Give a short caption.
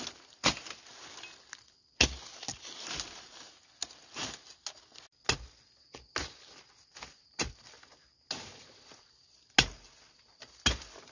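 Machete chopping through brush and dry cassava stems: irregular sharp chops among rustling leaves and snapping twigs, with a steady high insect whine behind.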